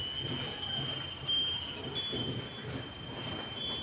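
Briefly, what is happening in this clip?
A cow being milked by hand into a steel pail: alternating streams of milk squirt into the frothy milk. Over them, high steady ringing tones come and go.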